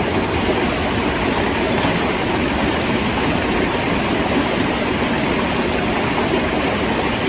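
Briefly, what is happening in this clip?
A river's water flowing in a steady, unbroken rush.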